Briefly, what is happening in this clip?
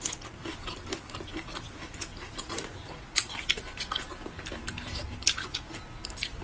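Close-miked chewing of soft cooked food, blistered peppers and braised pork ribs: a dense run of small wet mouth clicks.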